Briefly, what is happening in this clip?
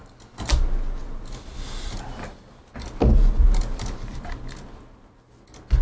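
Scattered desk sounds: a few sharp knocks and thumps.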